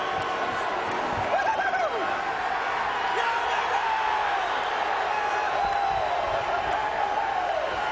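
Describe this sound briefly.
Large arena crowd cheering and shouting in a dense, steady wash of voices, with scattered low thumps.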